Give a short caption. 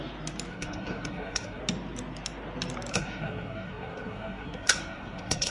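Scattered light clicks and knocks.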